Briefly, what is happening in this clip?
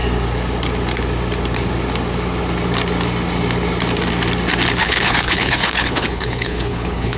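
Foil snack bag of chocolate-covered pretzels crinkling and rustling in gloved hands.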